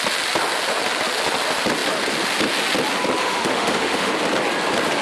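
Fireworks going off in a dense barrage: rapid crackling and popping over a steady hiss, with a faint high whistle or two in the second half.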